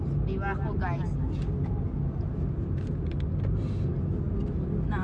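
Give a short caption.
Steady low road and engine rumble inside a moving car's cabin.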